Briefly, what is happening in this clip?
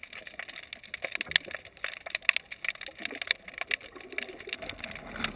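Underwater crackling, a dense run of sharp clicks with no break.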